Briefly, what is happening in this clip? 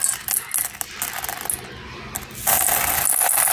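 Dry split dal (toor, chana and moong lentils) stirred and let fall by hand into a metal bowl: a rattle of many small hard grains.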